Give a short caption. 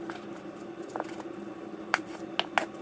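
Kitchen prep handling sounds: scattered clicks and light knocks of utensils and seasoning containers over a steady hum.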